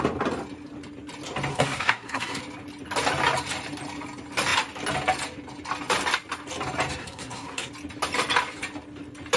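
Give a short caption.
Vintage AMF 82-30 bowling pinsetter running through its set cycle: a steady motor hum under repeated metallic clanks and rattles from the setting deck, with bowling pins clattering.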